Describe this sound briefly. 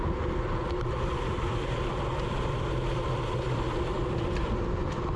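Wind rushing over an onboard GoPro on a road bike at race speed: a loud, steady rumble with a few constant hum tones running through it.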